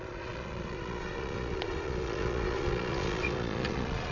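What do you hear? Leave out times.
The OS 95 four-stroke glow engine and propeller of a radio-controlled de Havilland DH.60 Gipsy Moth model running steadily in flight.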